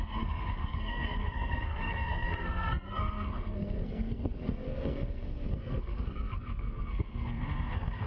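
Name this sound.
car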